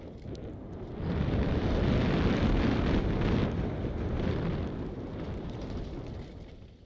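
Wind rushing over a helmet-mounted camera's microphone and tyres rumbling on a dirt trail as a mountain bike rides downhill at speed; the rush gets much louder about one and a half seconds in and dies down near the end.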